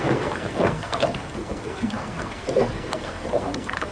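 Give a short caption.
Wind and sea noise on the open deck of a boat, wind buffeting the microphone, with irregular knocks and clatters scattered throughout.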